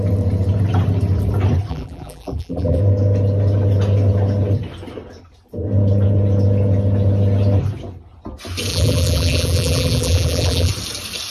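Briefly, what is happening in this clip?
Water running from a bathroom tap into a ceramic basin, over a steady low hum.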